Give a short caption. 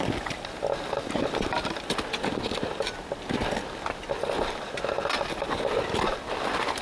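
Mountaineering boots crunching into hard snow and scuffing over rock, an uneven run of footsteps.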